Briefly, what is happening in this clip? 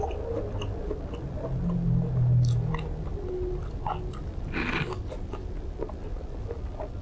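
Close-miked chewing and biting of a mouthful of meatball soup with noodles and rib meat, with many short wet clicks and smacks scattered throughout.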